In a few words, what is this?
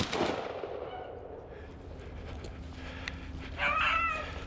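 gunshot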